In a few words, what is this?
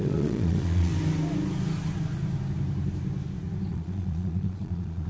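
engine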